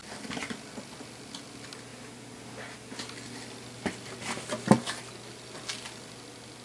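Light footsteps and scattered taps and knocks of someone walking about with the camera in hand, the loudest knock about five seconds in, over a faint steady hum.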